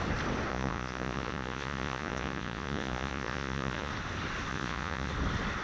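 Wind buffeting the microphone over a steady rush of water past the hulls of a Tornado racing catamaran under sail.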